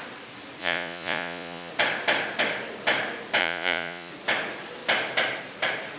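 Felt-tip marker writing on a whiteboard: a run of short, quiet scratchy strokes, two or three a second and unevenly spaced, as a line of handwritten letters goes up.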